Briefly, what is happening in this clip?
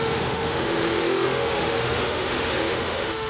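Rock crawler's engine revving up and held at high revs while climbing a steep rock ledge, the pitch wavering as it works under load.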